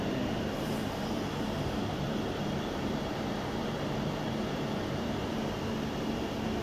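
Steady machinery drone: a low, even hum under a constant rushing noise, as from the electrical and cooling equipment in an electric crane's control room.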